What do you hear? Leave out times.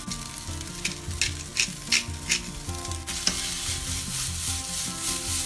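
Fried rice sizzling in a frying pan while a flat spatula stirs, tosses and scrapes it, with many sharp clicks of the spatula against the pan.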